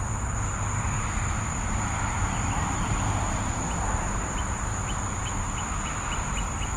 Soundscapes > Urban
AMBSubn-Summer Dawn in the Trailer Park, birds, crickets, nearby highway traffic, 530AM QCF Fairhope Alabama Zoom F3 with LCT 440 Pure
Dawn in the trailer park, Fairhope, Alabama. Birdsong, crickets, passing traffic on Highway 98. Summer morning. 5:30AM
crickets, dawn, birds, morning, birdsong, summer, field-recording, traffic, highway